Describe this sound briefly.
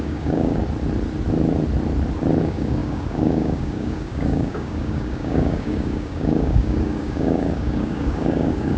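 Kitten purring faintly and steadily close by, a low rumble swelling and fading with each breath in and out.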